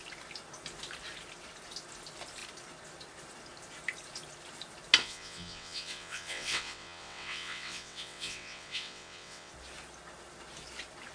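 A thin stream of tap water from a faucet hose drips and splashes onto a wooden cutting board and over wet squid, with scattered small clicks and wet handling noises. The loudest is a single sharp click about five seconds in.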